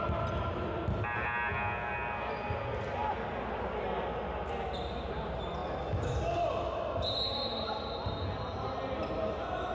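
A basketball bouncing on an indoor court, with players calling out in a large, echoing gym. A brief high-pitched tone sounds about seven seconds in.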